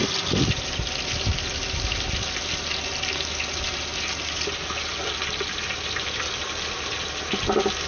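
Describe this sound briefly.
Spice-coated tuna steak pieces sizzling as they fry in oil in a large aluminium pot.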